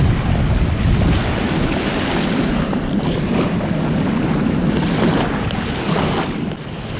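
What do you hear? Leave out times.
Wind noise on the microphone over a steady rush of distant surf breaking on the offshore reef.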